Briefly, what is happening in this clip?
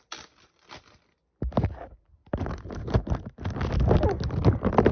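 Handling noise: a few faint taps.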